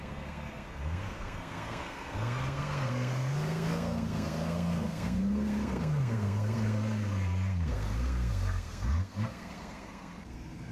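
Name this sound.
car engine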